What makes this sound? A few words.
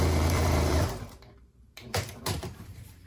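sewing machine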